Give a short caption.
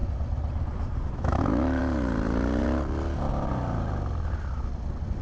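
Harley-Davidson Dyna V-twin through a Bassani Road Rage 3 exhaust, ridden with the throttle opened and rolled off.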